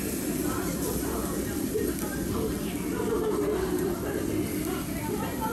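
Indistinct chatter of restaurant diners over a steady low rumble, swelling slightly in the middle.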